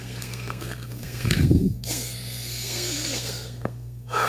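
Handling noise on a handheld phone's microphone: a dull thump about one and a half seconds in, followed by quiet rustling.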